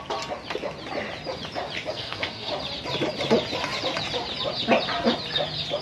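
Chickens clucking, with a rapid run of short, high calls throughout and a few light knocks.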